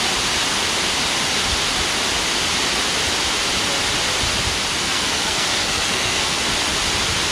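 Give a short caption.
Waterfall pouring into a pool.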